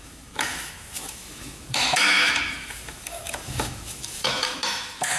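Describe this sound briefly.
A wrench clinking and scraping on the kick-start lever's pinch bolt of a 1967 Yamaha YL1 as the bolt is worked loose.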